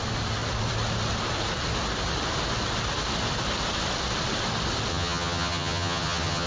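Steady outdoor ambience: an even hiss with a faint, steady high-pitched drone. A few low thumps come right at the end.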